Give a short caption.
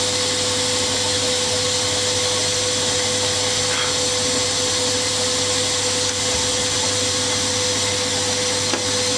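Milling machine spindle running an end mill that cuts a V-shaped recess into a metal block, a steady machine hum with one held tone.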